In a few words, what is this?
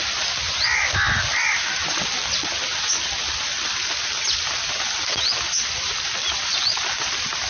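crow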